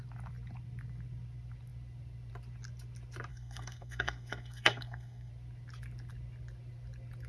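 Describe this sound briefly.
A cat crunching dry kibble.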